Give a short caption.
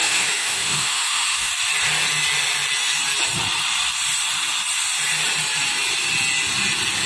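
Angle grinder with a cutting disc cutting through rusted steel truss members, a steady high grinding whine.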